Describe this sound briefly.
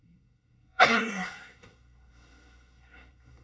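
Young woman laughing in short bursts.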